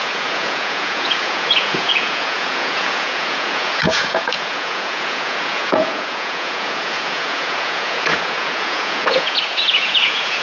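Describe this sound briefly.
Axe splitting firewood.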